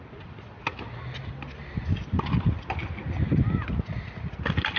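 Tennis rally: racket strikes on the ball, a sharp one about half a second in and a louder one near the end, with a player's running footsteps on the hard court between them.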